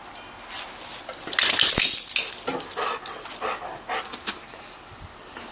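Golden retriever moving about while being petted: a loud rustling burst with a sharp click about two seconds in, then quieter rustles and faint clicks.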